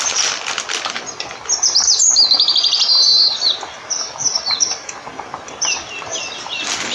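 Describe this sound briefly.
Small songbirds chirping and trilling in quick high-pitched runs, over and over.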